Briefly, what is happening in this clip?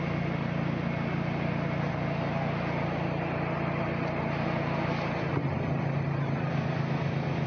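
An engine running steadily, a continuous low hum with overtones that shifts slightly in pitch a few times.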